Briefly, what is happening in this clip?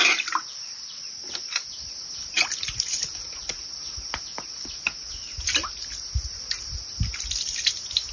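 Insects chirring steadily and high-pitched, with scattered light clinks, knocks and splashes of liquid from kitchen work with bowls and utensils.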